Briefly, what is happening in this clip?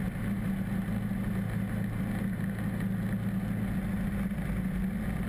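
John Deere D140 lawn tractor's V-twin engine running steadily under load, driving a front-mounted snow thrower that is blowing snow out of its chute. The engine note holds an even, unchanging hum throughout.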